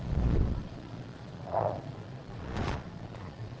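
A cardboard sewing pattern being handled and slid off quilted fabric on a cutting mat: rustling and scraping, with a sharp tap about three seconds in.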